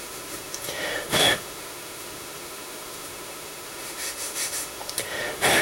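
Hand-sanding a small plastic model-kit part with 400-grit abrasive: a few short, quiet scratching strokes, and two brief louder rushes of noise about four seconds apart.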